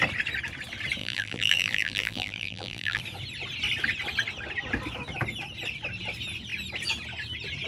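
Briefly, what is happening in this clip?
A flock of kampung (Indonesian native) chickens clucking and calling continuously in a dense chorus as they feed at a trough.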